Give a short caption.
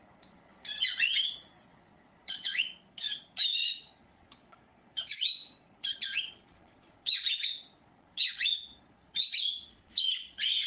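Caged pet parrot calling.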